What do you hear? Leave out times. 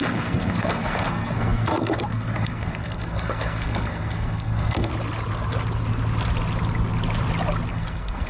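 Water lapping and trickling over oyster-covered rocks.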